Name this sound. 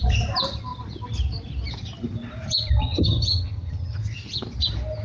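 animal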